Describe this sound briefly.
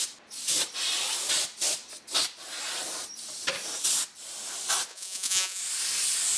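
Compressed-air blow gun on an air hose hissing as it blows dust off a sanded wooden panel, in a quick series of short blasts.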